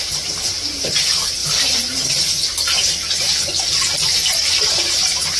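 Kitchen tap running in a steady stream, splashing over hands and into a plastic basin of water in the sink as something is rinsed under it.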